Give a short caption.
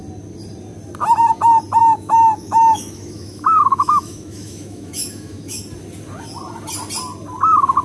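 Zebra dove cooing.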